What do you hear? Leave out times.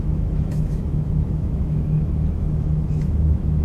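A steady low mechanical hum throughout, with a few light clicks of a kitchen knife on a plastic cutting board and brief wet rustles as giant squid flesh is cut and its skin peeled back.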